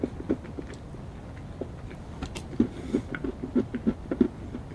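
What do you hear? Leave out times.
A person chewing a dense, dry Mayday apple cinnamon ration bar.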